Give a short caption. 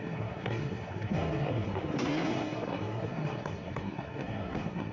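Aerial fireworks bursting overhead.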